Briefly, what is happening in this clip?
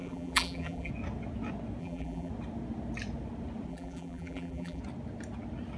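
Close-up chewing of a crunchy hard-shell taco.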